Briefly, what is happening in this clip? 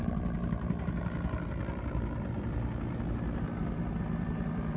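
Helicopters flying overhead: the steady, rapid chop of their rotor blades with engine noise.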